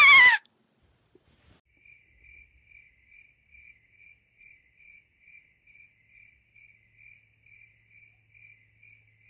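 A sudden, very loud scream lasting about half a second, its pitch sliding downward: a jump-scare shriek. After a short pause, a cricket chirps steadily, about two to three chirps a second.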